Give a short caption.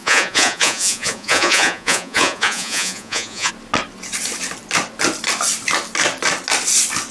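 A thick deck of tarot cards being shuffled overhand between the hands.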